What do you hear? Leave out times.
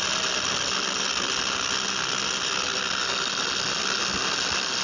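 Tattoo machine running steadily as its needle lines an outline into skin.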